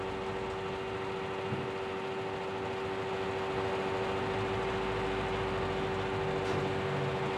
Huldange, Luxemburg - Huldange, gas station
An einer Tankstelle nahe der belgisch, deutschen Grenze.Der Klang des öffnen des Tankverschlusses, das Befüllen mit Benzin und das Geräusch der Tanksäule
At a gas station near the belgium and german border. The sound of opening the tank and filling it with gasoline. Parallel the sound of the gasoline pump.